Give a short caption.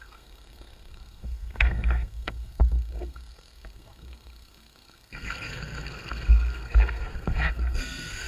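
Underwater sound through a camera housing.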